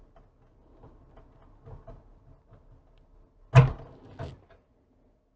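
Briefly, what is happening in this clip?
A wiring plug being worked off a circuit-board connector inside a CRT monitor chassis: faint small plastic clicks and rustling.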